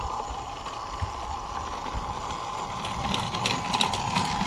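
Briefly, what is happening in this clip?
G-scale model Simplex locomotive running along garden railway track: a steady motor-and-gear whine with a fast clicking rattle of wheels on the rails.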